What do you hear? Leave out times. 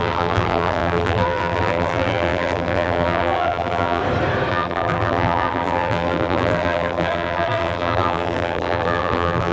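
A basketball bouncing on a hardwood gym court during a game, under steady echoing crowd chatter.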